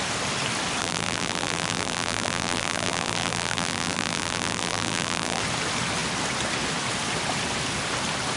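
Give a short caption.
A Highland river's water running steadily, an even rushing with no breaks or changes.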